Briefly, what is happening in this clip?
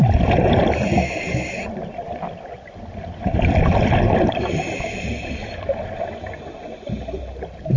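A scuba diver breathing through a regulator underwater, recorded close to the camera.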